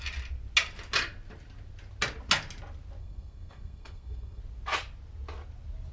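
Tools and bike parts being handled and set down: a series of short, sharp clatters and knocks, about six in all.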